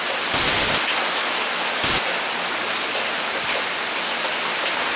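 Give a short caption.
A steady hiss like heavy rain, broken by six short, louder bursts of static-like noise that start and stop abruptly.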